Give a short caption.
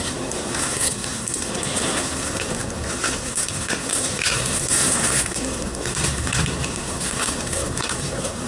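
Light crinkling and rustling of metallic mesh ribbon being handled, with scattered small sharp clicks, as a bauble is pressed into a wreath.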